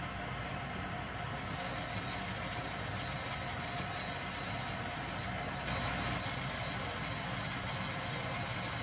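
Van de Graaff generator running steadily, its motor and belt making a continuous mechanical noise with a strong high hiss. It gets louder about one and a half seconds in and again about five and a half seconds in.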